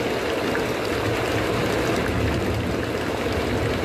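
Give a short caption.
Heavy rain falling steadily, a dense even hiss with a low rumbling undertone.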